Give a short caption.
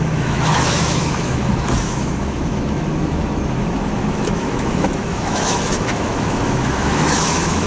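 Car engine and tyre noise heard from inside the cabin while driving at steady speed, with several brief whooshes of passing traffic.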